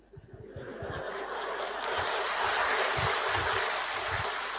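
Audience applause mixed with laughter, swelling about a second in and staying loud.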